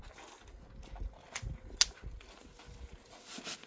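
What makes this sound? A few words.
shovel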